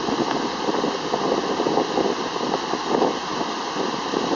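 Flood-swollen river rushing and churning over rapids just above a waterfall: a steady, dense rush of water.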